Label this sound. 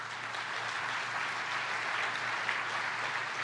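applause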